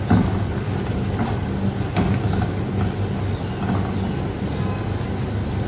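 Eggplant, tomato and onion sizzling in a hot pan while a wooden spatula stirs them, with a few short knocks of the spatula against the pan, the loudest about half a second and one and a half seconds in. A steady low hum runs underneath.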